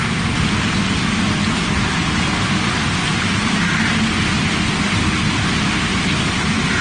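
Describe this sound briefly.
Steady rain falling, a continuous patter of drops on water and leaves.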